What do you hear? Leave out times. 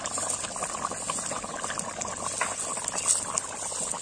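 Egg curry simmering in a wide metal pan over a wood fire, the thick gravy bubbling steadily with many small pops.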